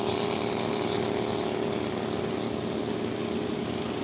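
An engine running steadily at idle, an even hum that holds the same pitch throughout.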